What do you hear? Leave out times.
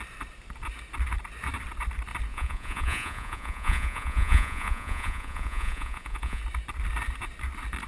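Mountain bike riding over a dirt singletrack, heard from a camera on the moving rider: a steady rumble and rattle of tyres and frame over the trail, with wind on the microphone.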